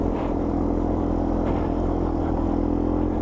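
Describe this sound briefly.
Yamaha TW200's small single-cylinder four-stroke engine running steadily under way.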